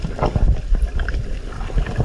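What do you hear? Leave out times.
Underwater sound picked up through a camera's waterproof housing: muffled water movement with irregular knocks and thuds.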